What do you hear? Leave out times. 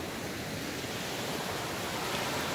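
Ocean surf.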